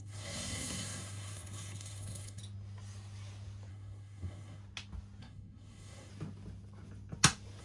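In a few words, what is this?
window blind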